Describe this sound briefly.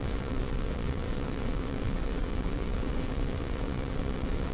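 Steady background hiss with a faint low hum underneath, no distinct events.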